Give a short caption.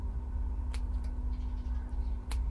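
Pruning shears snipping leaves off a plant cutting: a few sharp, scattered clicks.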